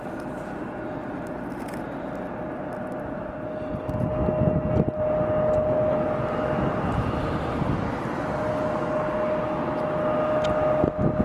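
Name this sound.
aircraft engine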